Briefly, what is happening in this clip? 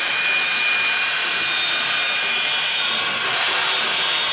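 Electric woodworking power tool running steadily as it works wood.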